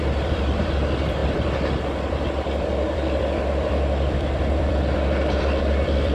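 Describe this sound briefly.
Humsafar Express train rumbling away down the line.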